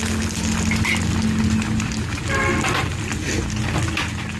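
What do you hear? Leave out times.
Crispy rice-flour pancake batter sizzling in a hot wok, with scattered clicks and scrapes of a metal spatula against the pan.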